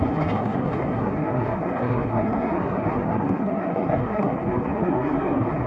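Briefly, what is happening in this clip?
Bulleid West Country class steam locomotive running at speed with its train: a steady rushing noise of the engine and coaches on the rails.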